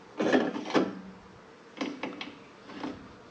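Short clunks and scrapes of a brass hose fitting being handled and pushed into a truck's diesel tank filler: a few separate knocks, the loudest about half a second to half a second in, fainter ones around one and a half to two and a half seconds in.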